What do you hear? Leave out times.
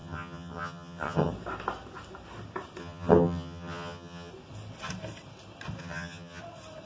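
Wood screws being turned by hand with a screwdriver into pre-drilled pilot holes in plywood: faint, irregular scraping and clicking as the screws bite.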